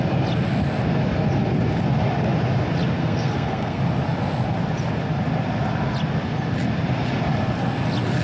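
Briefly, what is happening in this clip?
F-16 fighter jets taxiing with their jet engines running: a steady engine noise that holds level throughout.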